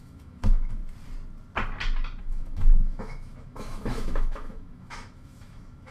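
Trading cards handled and set down into a plastic bin: a series of soft thumps and rustles, about one a second.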